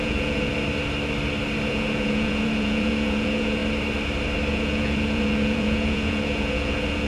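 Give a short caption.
Steady flight-deck noise of an Airbus A319 in flight: a constant rush of air with a machinery drone holding several unchanging hums.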